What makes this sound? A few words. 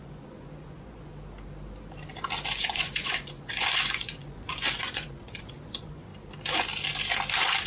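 plastic bag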